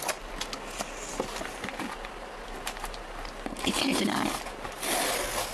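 A cardboard shipping box being opened by hand, its packing tape cut and peeled off: faint taps and scrapes, a louder rustle about four seconds in, then a hissing rasp near the end that ends in a sharp click.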